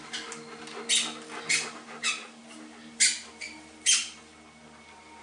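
Dog chewing a squeaky toy, squeezing out about six short, high squeaks at uneven intervals.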